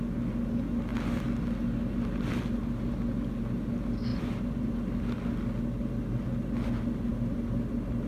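A steady low hum with a rumble beneath it, heard over a phone call, with a few faint brief noises.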